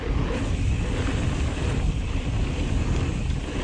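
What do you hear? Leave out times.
Wind rushing over the camera microphone on a mountain bike riding fast along a dirt trail, with the tyres rolling on dirt and frequent short knocks and rattles from the bike over bumps.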